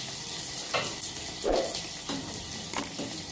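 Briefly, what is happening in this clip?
Chopped onion and green chillies sizzling in hot oil with cumin and mustard seeds in a steel pot: the tempering (chhaunk) for dal fry.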